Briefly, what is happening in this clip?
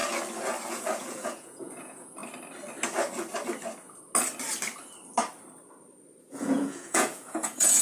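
Metal spoon scraping and clinking against a metal pan of chicken curry as it is stirred, in irregular strokes.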